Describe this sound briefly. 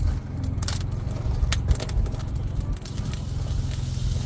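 Bacon-wrapped chicken rolls being set down on a hot cast-iron grill grate: crackling and sizzling as the meat meets the grate, with a few sharp taps and clinks of the pieces being placed.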